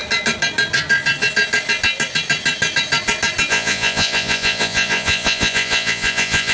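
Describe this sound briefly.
Wire brush scrubbing slag off a fresh E6013 stick weld on steel tube in rapid, even back-and-forth strokes that make the tube ring.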